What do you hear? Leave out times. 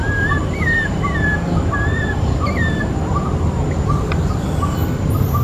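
Baby macaque crying.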